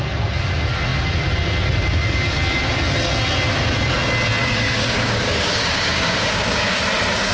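Boeing 737-800's twin CFM56 turbofan engines running at high power as the airliner rolls along the runway: a loud, steady jet roar with a thin high whine through it.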